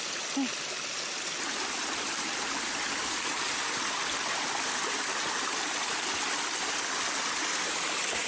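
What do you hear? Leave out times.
Mountain stream running over rocks, a steady rush of water that grows gradually louder.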